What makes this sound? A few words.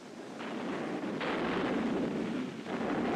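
explosion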